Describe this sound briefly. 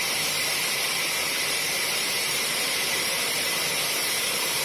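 Horizontal band sawmill running with its blade cutting through a log on the carriage: a loud, steady hiss with no breaks.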